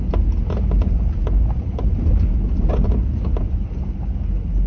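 Heard from inside the cab, a vehicle drives over a rutted dirt road with a steady low rumble. Frequent short knocks and rattles sound as it bumps along.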